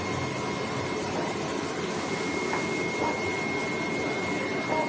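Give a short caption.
CNC flatbed gasket cutting machine running as its tool head cuts a gasket sheet: a steady whirring machine noise with a thin, steady high tone, and a few faint clicks from the moving head.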